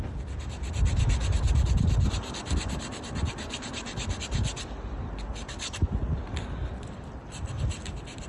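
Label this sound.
scraping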